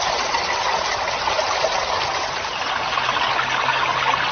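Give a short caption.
Waterfall running: a steady, even rush of falling water.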